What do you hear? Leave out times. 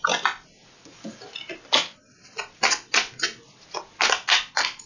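Deck of tarot cards being shuffled by hand: a run of quick, irregular snaps and flicks as the cards slap and slide against one another.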